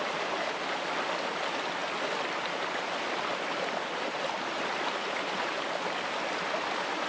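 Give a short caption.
Rocky forest stream running steadily over stones: a continuous, even rush of water.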